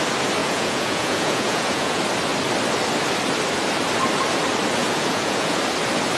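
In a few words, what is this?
noise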